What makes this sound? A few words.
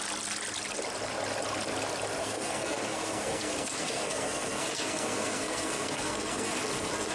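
running water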